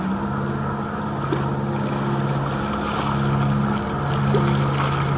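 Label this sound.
boat engine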